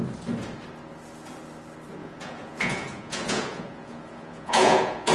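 Thin aluminium firewall cover sheet knocking and flexing against the aircraft's wooden firewall as it is pressed into place by hand: about six knocks, the two loudest near the end.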